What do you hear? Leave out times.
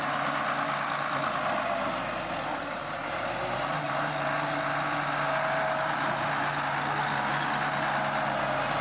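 John Deere 850B crawler dozer's diesel engine running steadily, a good strong runner.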